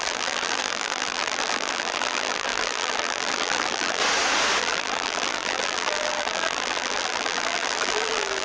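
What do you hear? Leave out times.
Small waterfall pouring over rocks into a stream, a steady rush of water.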